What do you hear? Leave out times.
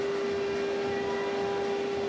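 CNC router spindle running at high speed with a steady high whine, its conical engraving bit cutting into a board with continuous cutting noise.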